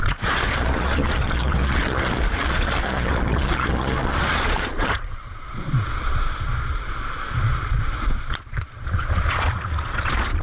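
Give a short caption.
Whitewater churning in a river whirlpool, heard through a GoPro Hero 3's waterproof housing as the kayak is held in it.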